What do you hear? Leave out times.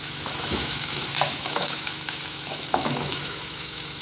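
Chopped onion frying and sizzling in a hot aluminium pot while a wooden spoon stirs it, the onion being browned.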